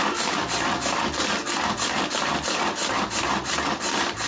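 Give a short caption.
Pull-cord manual food chopper worked with quick repeated pulls: a steady rhythmic rasping whirr as the cord spins the blades through cooked chicken breast, grinding the meat.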